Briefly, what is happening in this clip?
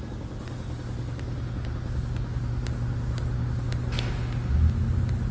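Steady low ambient hum, like distant traffic.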